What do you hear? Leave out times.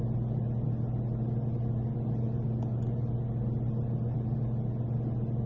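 Steady low hum with a faint hiss underneath, constant throughout.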